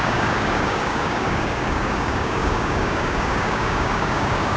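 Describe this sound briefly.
Jet engines of an Air China Airbus wide-body airliner on its takeoff run and climb-out, a steady rushing roar with low rumble and a faint hum that comes and goes.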